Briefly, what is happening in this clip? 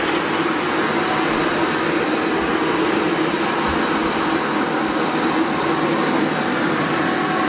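Shark upright vacuum cleaner running, a steady, even motor noise with a faint high whine.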